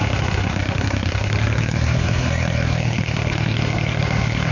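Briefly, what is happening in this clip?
A farm tractor's diesel engine running steadily as it drives through a wet paddy field, heard close from the driver's seat; its pitch dips and rises a few times.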